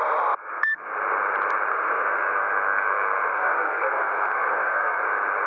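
Yaesu transceiver receiving 27 MHz CB on lower sideband: the tail of a voice relayed by a simplex parrot repeater, a short beep about half a second in, then steady hiss cut off above speech pitch, with a distant station's reply too weak to hear through it.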